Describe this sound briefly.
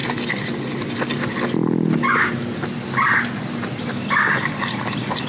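Patagonian cavies (maras) eating, with a steady patter of small chewing and rustling clicks and five short calls.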